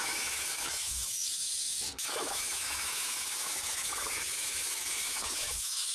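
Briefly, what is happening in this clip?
CNC plasma cutter torch cutting quarter-inch plate.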